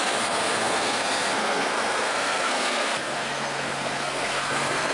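Waves and wind buffeting the microphone, switching abruptly about three seconds in to the steady low drone of the fishing boat's engine with water churning in its propeller wash as it tows the half-sunken yacht.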